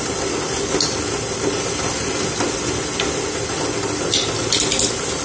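A few light, sharp clicks from fingers handling a small saffron box: a couple scattered early, a quick cluster about four and a half seconds in, and the loudest near the end. Beneath them is steady kitchen room tone with a faint low hum.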